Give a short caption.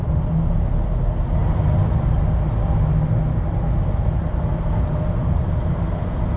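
Steady low vehicle rumble: car engine and road noise, unchanging throughout.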